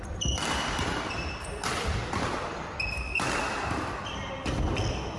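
Badminton rally: rackets striking the shuttlecock in sharp smacks about a second apart, echoing in a large hall, with short high squeaks of shoes on the court floor between the hits.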